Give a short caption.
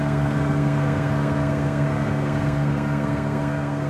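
Small boat's outboard motor running steadily under way, a constant low drone that holds one pitch.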